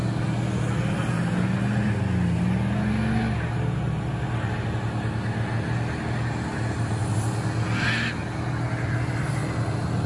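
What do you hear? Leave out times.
Diesel engines revving hard under load, the revs rising and falling again and again, as a Cummins-engined cabover semi and Duramax pickups pull against each other with tires spinning on the pavement.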